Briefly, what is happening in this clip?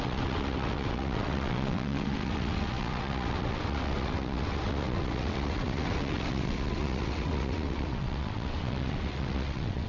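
Steady, heavy wind buffeting on the camera microphone of an electric motorcycle riding at speed.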